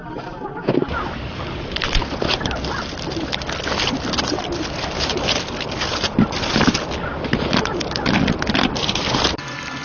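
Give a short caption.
Handling noise: a string of sharp clicks and knocks over rustling, as objects are picked up and moved about close to the microphone.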